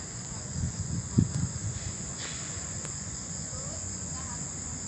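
Crickets chirping steadily in a night-time chorus, with a few low thumps around one and a half seconds in.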